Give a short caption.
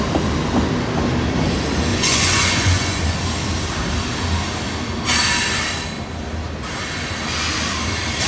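Freight train's boxcars and tank cars rolling past with a steady low rumble.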